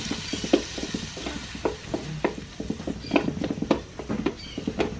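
Wooden spoon stirring diced tomatoes frying in a large metal pan. The spoon knocks and scrapes against the pan irregularly, several times a second, over a steady sizzle.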